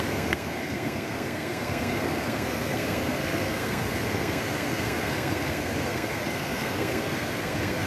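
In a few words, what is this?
river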